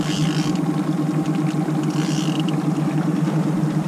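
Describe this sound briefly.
Boat's outboard motor running steadily at trolling speed, a constant low hum with a hiss above it that comes and goes.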